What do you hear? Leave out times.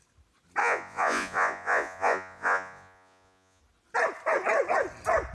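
Hound barking at a trapped raccoon: a quick volley of about six barks.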